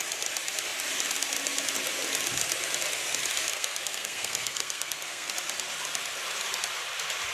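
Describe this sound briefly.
N-scale model trains running on the layout's track: a steady rattle of small wheels with fine, rapid clicking over the rail joints.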